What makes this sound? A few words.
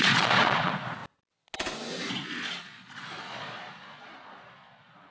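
shotgun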